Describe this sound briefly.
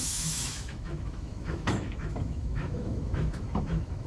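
Small steam tank locomotive hissing loudly as steam blows out at its side while it pulls away.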